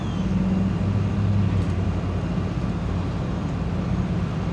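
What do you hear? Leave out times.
Floodwater swirling down a drain in a whirlpool: a steady low rumble with a hum.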